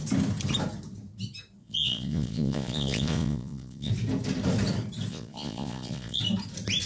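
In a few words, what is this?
canary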